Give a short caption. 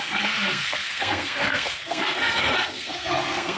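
Pigs grunting repeatedly over a steady hiss.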